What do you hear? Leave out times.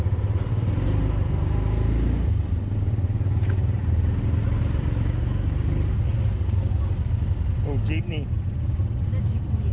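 A tuk tuk's small engine runs steadily, heard from aboard as it drives through town traffic, with other motorcycles and tricycles close by.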